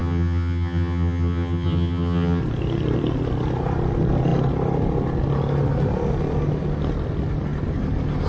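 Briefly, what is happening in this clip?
Sport motorcycle engine running steadily at low speed, heard from the rider's seat.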